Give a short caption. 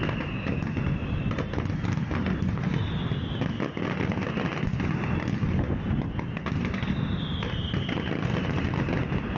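Aerial firework display (castillo de fuegos artificiales): a continuous run of bursting shells, bangs and crackling.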